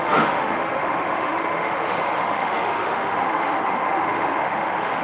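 Locomotive turntable turning with a locomotive on it: a steady mechanical running noise with a faint hum, and a single clank just under half a second in.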